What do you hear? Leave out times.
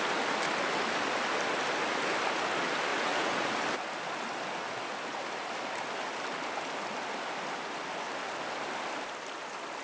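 Rushing creek water, a steady hiss of flowing whitewater.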